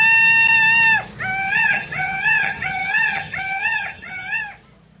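Male Indian peafowl (peacock) calling. It gives one long, loud call of about a second and a half, then five shorter calls in quick succession, each rising and then falling in pitch.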